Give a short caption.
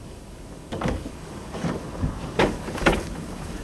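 A door with a brass knob being opened.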